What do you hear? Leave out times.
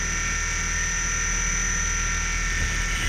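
Mini Titan electric RC helicopter heard from its onboard camera: a steady, high-pitched whine of the electric motor and gears over the rotor hum, its tones shifting slightly a few times as the throttle changes.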